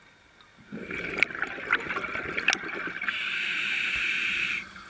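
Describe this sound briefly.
A diver breathing underwater through a scuba regulator.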